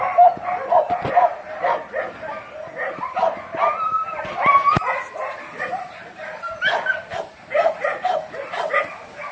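Dogs yipping and whining, many short high calls overlapping one another, with a few rising whines about halfway through.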